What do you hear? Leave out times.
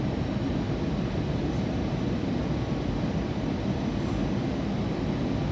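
Airbus A320 cabin noise in flight: a steady low rush of engines and airflow heard from a window seat inside the cabin, with a faint steady whine on top.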